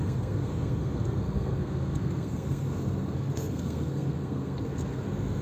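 Steady low engine and road rumble of a car, heard from inside its cabin as it drives.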